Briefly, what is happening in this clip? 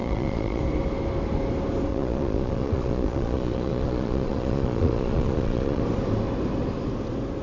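MTR SP1900 electric train pulling out along a platform behind screen doors, with a low rolling rumble under a steady hum.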